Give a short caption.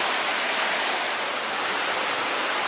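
Mountain stream rushing steadily over rocks.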